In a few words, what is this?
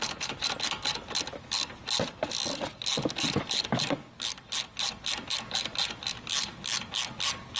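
ratchet wrench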